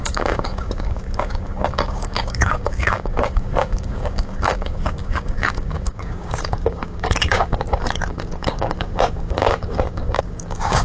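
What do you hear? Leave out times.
Close-miked mouth sounds of eating a thick white cream dessert.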